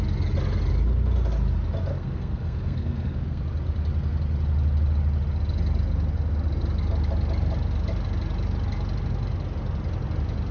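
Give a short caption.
Propane forklift's engine running with a steady low hum as it lifts a stone slab.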